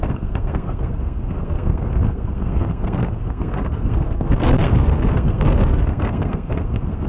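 Storm wind buffeting the microphone in heavy gusts, a loud rushing noise that swells into a stronger gust about four and a half seconds in.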